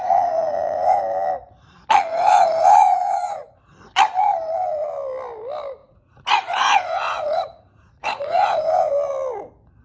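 A dog howling in a string of five drawn-out calls with short pauses between them, each call a second or two long and sliding down in pitch at its end.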